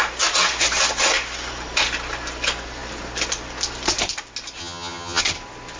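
Plastic and cardboard packaging of a trading-card collection box being handled and pried open: irregular crackles and clicks in short clusters.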